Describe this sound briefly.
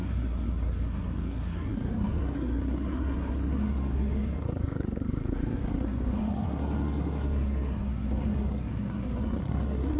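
ATV engine running under throttle as the quad is ridden, its pitch dipping and rising again several times as the rider eases off and gets back on the gas.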